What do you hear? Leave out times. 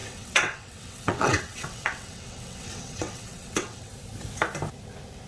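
Spatula scraping and stirring a thick mashed potato filling in a stainless steel frying pan, over a soft steady sizzle from the hot pan.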